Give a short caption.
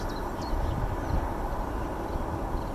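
Wind rumbling on the microphone.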